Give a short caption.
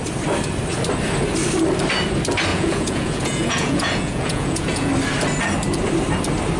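Covered hopper cars rolling slowly on jointed yard track, their wheels clicking and clanking over the rail joints with brief high flange squeal. Under it run the diesel engines of a pair of EMD SW1500 switchers moving the cut.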